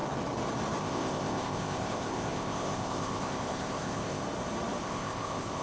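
Loud, steady drone and hiss of running machinery on a central heating and cooling plant floor, with a faint steady high whine.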